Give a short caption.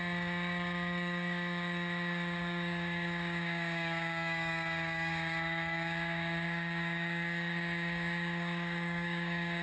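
The OS 55 AX two-stroke glow engine of a model aerobatic plane, heard from on board, runs at a steady high throttle with its pitch gently wavering.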